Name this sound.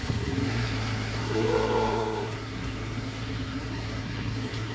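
ATV engine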